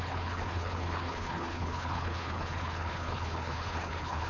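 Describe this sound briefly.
Pilatus PC-6 Porter's turboprop engine running steadily on the ground, heard from inside the cockpit, with a deep steady hum and a faint high whine.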